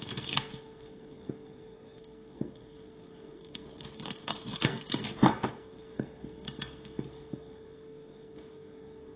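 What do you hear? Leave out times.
Miniature knife slicing through a small deep-fried, breadcrumb-coated pork cutlet: crisp crunching of the fried crust in several bursts of crackles.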